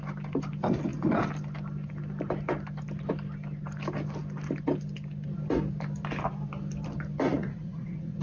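Chicken pieces coated in thick masala gravy slide off a plate into a pan and are stirred with a wooden spatula. The result is irregular wet squelches and sharp knocks, the loudest about a second in and again near the end, over a steady low hum.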